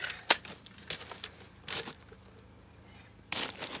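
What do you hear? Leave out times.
Loose rounded drain rock crunching and clicking.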